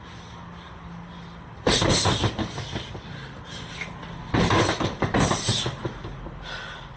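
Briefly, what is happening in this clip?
Kicks and punches landing on an Everlast Powercore freestanding heavy bag.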